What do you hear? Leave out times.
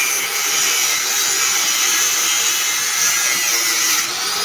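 Angle grinder cutting through a thick insulated power cable, running with a high whine that drops and climbs back several times as the disc bites.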